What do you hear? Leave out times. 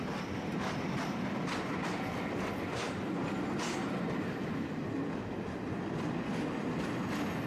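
Pullman passenger coaches rolling past at close range: a steady rumble of wheels on rail, with a continual clickety-clack of wheels over rail joints.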